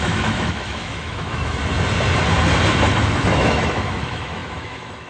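Train running on rails, a steady rumble that fades away over the last second or two.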